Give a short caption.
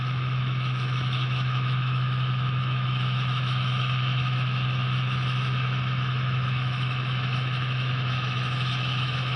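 New Holland combine harvester running steadily as it cuts rice: an unchanging low engine hum under a constant higher machinery hiss.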